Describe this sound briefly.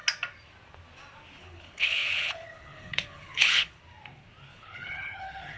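Clicks, knocks and rubbing from a cordless impact wrench being handled.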